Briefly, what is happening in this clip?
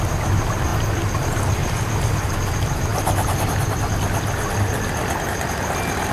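Outdoor ambience: a steady low rumble under a constant high, pulsing insect drone.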